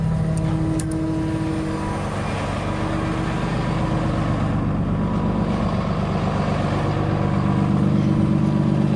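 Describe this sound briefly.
Tow truck's engine running steadily.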